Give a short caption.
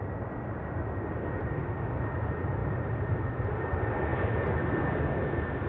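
Distant Qantas Airbus A330 jet engines spooling up on the runway.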